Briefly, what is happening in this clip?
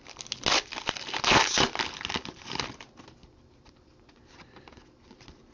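Trading-card pack wrappers being torn open and crinkled, with cards slid and shuffled by hand, in several bursts of rustling with short quiet gaps between them.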